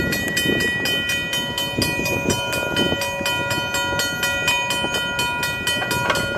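Railroad grade-crossing bell ringing in rapid, even strokes, about five a second. It is the crossing's warning that a train is approaching.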